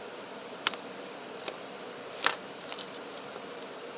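Sharp plastic and metal clicks from a mobile phone's casing being handled and pried apart by hand. Two loud clicks come about a second in and about two and a half seconds in, with a softer one between and a few light ticks after, over a steady background hiss with a faint hum.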